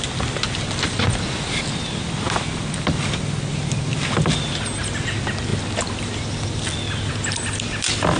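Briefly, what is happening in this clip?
Scattered sharp clicks and light knocks from a spinning rod, reel and lure being handled on a fishing boat, over a faint steady low hum.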